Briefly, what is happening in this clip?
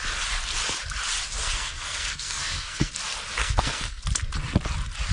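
Wet cow-dung and mud plaster being smeared over an earthen floor by hand, a soft steady rubbing and swishing.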